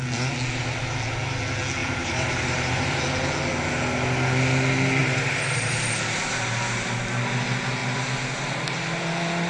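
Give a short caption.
Four-cylinder club race cars running on the circuit.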